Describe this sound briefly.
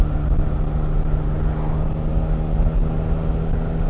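Yamaha Tracer 9 GT's three-cylinder engine accelerating away through the gears. Its pitch climbs.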